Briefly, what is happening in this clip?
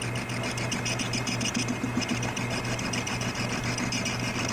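Monarch engine lathe running: a loud steady motor hum.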